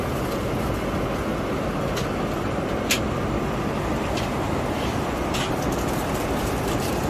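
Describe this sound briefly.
Steady cabin noise of an Airbus A330-300 airliner in flight: a constant low roar of engines and airflow, with a few light clicks scattered through it.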